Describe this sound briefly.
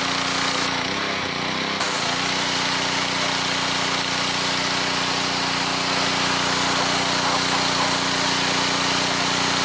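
Gas pressure washer with a Honda engine running steadily under load, its high-pressure jet hissing against a stone.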